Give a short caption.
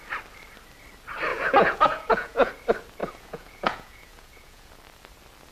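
Men laughing heartily.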